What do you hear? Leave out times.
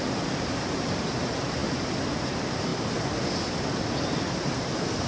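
Steady, even rushing hiss with no pitch.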